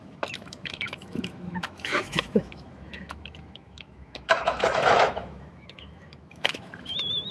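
Pullets pecking grain feed from a plate: a quick, irregular run of sharp beak taps and crunches. A short rustling burst comes about four and a half seconds in, and a brief high, wavering tone near the end.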